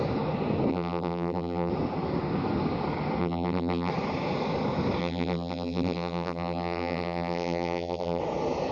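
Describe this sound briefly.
An engine drones steadily.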